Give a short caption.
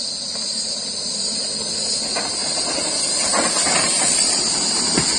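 Steady high-pitched chorus of insects in two high bands.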